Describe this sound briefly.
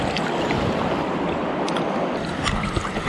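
River water rushing steadily over a shallow riffle.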